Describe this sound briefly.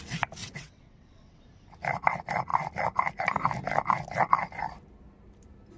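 Stone roller being rocked back and forth over a stone grinding slab, crushing ginger, garlic and red chilies into a paste: two bursts of rapid rough grinding strokes with a short pause between.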